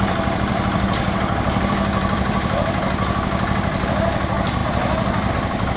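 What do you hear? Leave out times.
Small engine of a portable concrete mixer running steadily at a constant speed, with voices of workers in the background.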